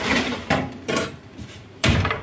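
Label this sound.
baking tray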